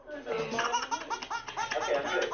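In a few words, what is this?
baby laughter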